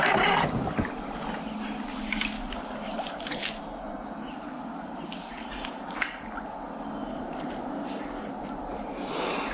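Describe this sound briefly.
Steady high-pitched insect chorus, a continuous chirring.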